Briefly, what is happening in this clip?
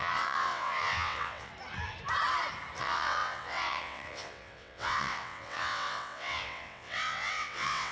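A cheerleading squad shouting a chant in unison, in short rhythmic bursts, over crowd noise in a gymnasium.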